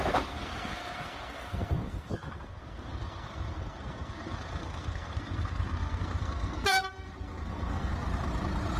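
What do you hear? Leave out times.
Diesel freight locomotives passing on the rails, with steady engine rumble and wheel noise.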